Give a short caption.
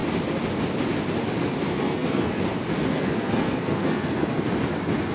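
Large waterfall: a steady, loud rush of white water plunging over the brink into the pool below.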